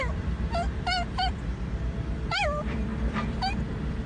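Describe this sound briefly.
Small dog giving a series of short, high yips and whines, about six in all, the last drawn out into a brief falling howl, over a steady low background rumble.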